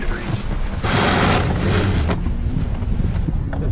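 A sailboat's sheet running fast through its block and winch: a rasping whir that starts about a second in and lasts just over a second, over wind and water noise.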